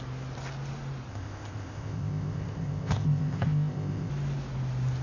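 A steady low engine hum, growing louder about halfway through, with a few light clicks.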